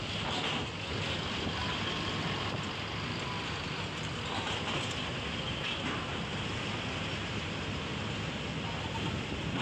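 Diesel engine of a large coach bus running as the bus creeps forward, a steady heavy din with a few short sharp noises.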